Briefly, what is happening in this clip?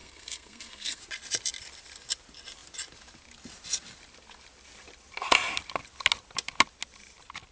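Siamese kittens' claws and paws scrabbling and scratching on the wooden edge and floor of their box.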